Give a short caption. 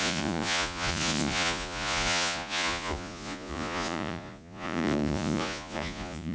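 A soap-soaked sponge squeezed again and again in plastic-gloved hands over sudsy water: wet squelching with crackling foam. The squeezes come in runs.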